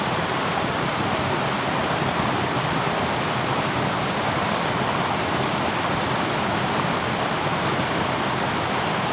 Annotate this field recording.
Faced with streams, Zoom H2n MS+ XY